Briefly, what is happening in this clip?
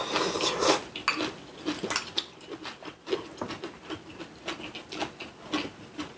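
Eating sounds: chewing of braised pork back ribs and kimchi.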